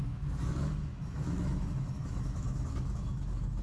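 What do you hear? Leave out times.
Chevrolet Nova's engine running steadily as the car is driven out of the garage.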